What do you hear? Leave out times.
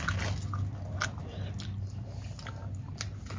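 Fried lumpiang shanghai (Filipino spring rolls) being bitten and chewed close to the microphone, with irregular crisp crunches. A low steady hum runs underneath.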